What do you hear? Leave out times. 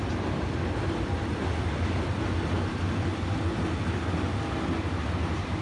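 Train of ballast hopper wagons hauled by GEK diesel-electric locomotives rolling slowly past, a steady low rumble with the wheels clattering over the rails.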